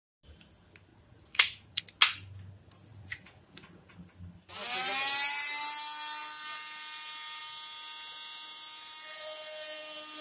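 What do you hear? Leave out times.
Oscillating multi-tool with a round segment saw blade: a few sharp clicks and knocks as it is handled.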